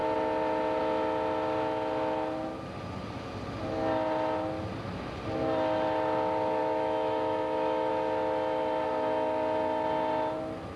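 Diesel locomotive's multi-chime air horn heard from inside the cab: a long blast ending about two and a half seconds in, a short blast a second later, then a long blast of about five seconds. This is the close of the long-long-short-long grade-crossing warning. Steady engine and rail noise runs beneath it.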